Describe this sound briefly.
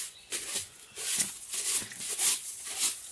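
Straw broom sweeping wooden plank stair treads, quick repeated brushing strokes of bristles scraping across the boards.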